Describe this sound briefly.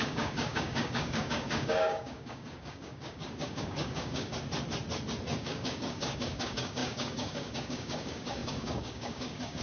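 USATC S160 2-8-0 steam locomotive working a train, heard from a coach: a steady rhythm of exhaust beats and wheels running on the rails.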